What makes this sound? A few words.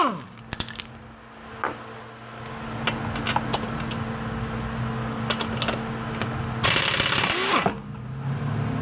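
impact wrench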